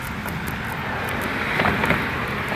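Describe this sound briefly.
Road traffic going by: several cars pass one after another, each rising and fading as it goes.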